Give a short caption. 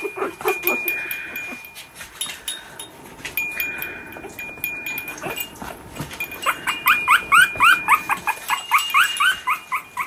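Three-week-old Havanese puppies making short, high cries and squeaks as they play, faint overall.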